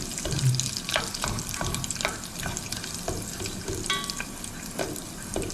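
Corn kernels sizzling in hot oil in a stainless steel pot, not yet popping, while a wooden spoon stirs them with scattered clicks and scrapes against the pot. The sound cuts off abruptly near the end.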